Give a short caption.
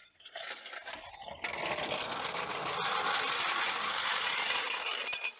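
Metallic clinks and rattles of a trolley jack and its handle as the car's rear is lowered.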